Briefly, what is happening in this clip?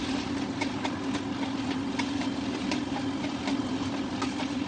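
Wooden utensils stirring and tossing stir-fried noodles in a wok, with scattered light knocks and scrapes against the pan, over a steady low hum.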